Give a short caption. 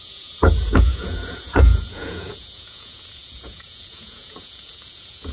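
Steady, high-pitched chorus of insects.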